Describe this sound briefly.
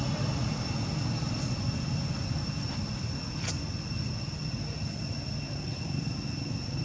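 Steady outdoor background of a constant low rumble.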